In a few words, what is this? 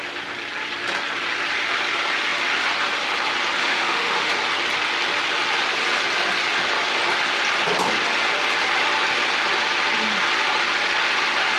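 frying pan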